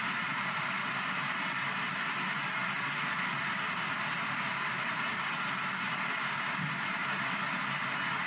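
P-SB7 ghost box radio sweeping the FM band in reverse, giving a steady hiss of static from its small speaker, with one brief louder blip about six and a half seconds in.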